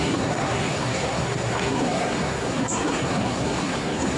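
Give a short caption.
Small lake waves lapping quietly against the shore, a soft splashing and trickling, with a few short high chirps now and then.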